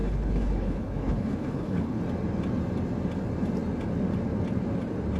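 Car engine running, heard from inside the cabin as a steady low hum; the deepest part of the hum eases off about a second in.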